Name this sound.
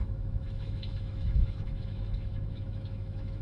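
engine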